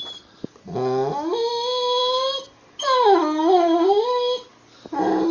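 Excited Weimaraner howling in three drawn-out calls. The first rises in pitch and then holds, the second wavers up and down, and a shorter one comes near the end.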